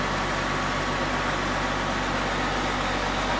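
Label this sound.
train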